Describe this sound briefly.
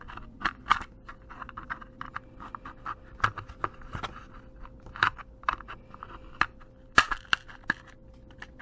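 Plastic opening tool prying at the seams of a cheap optical mouse's plastic shell: irregular clicks, creaks and scraping as the case's snap clips are worked loose, with a few sharper snaps.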